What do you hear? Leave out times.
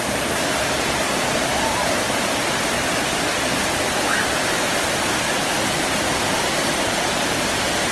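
Heavy tropical downpour drumming steadily on corrugated metal roofs and leaves, a dense even hiss of rain. A few short falling whistles sound over it now and then.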